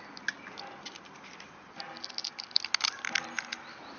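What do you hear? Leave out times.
Eggs being cracked into a wooden bowl of flour.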